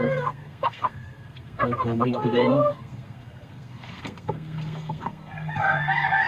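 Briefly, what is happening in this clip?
Chickens calling in short bouts of clucking.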